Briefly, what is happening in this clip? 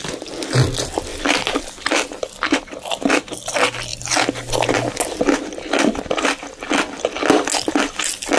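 Close-miked chewing and crunching of mini gimbap (seaweed-wrapped rice rolls), with many small wet clicks and crunches.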